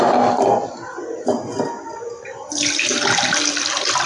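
A few light knocks as a steel mesh strainer is set on a glass bowl, then, from about two-thirds of the way in, a steady splashing pour as cooked grapes and their juice are tipped from a saucepan through the strainer.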